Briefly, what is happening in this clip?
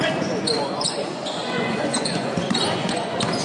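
Basketball bouncing on a hardwood court during play, with scattered sharp knocks and players' and spectators' voices calling out, echoing in a large sports hall.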